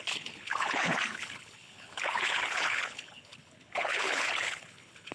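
Splashing in shallow muddy water as bamboo polo fish traps are plunged down and hands work inside them, coming in about four surges roughly a second and a half apart, with a short knock near the end.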